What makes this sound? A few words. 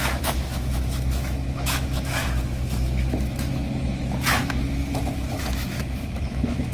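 hoe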